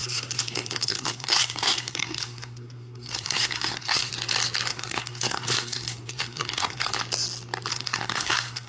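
Plastic wrapper of a Topps Heritage baseball card pack crinkling and tearing as it is worked open by hand, in irregular bursts with a short lull about two to three seconds in; the pack resists opening.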